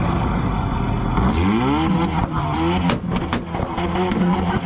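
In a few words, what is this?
car exhaust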